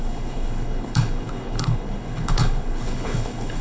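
A few light clicks and taps of a stylus on a tablet screen, the two clearest about a second apart near the middle, over a steady low hum.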